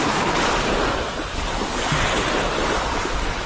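Small waves breaking and washing over a pebble shore in choppy water, with wind buffeting the microphone.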